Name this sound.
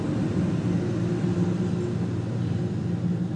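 machine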